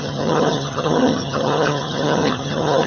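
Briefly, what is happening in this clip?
Consul Maré Super CWL10 top-loading washing machine in its wash agitation.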